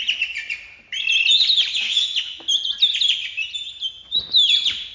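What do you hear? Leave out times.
Birdsong imitated by a person's mouth.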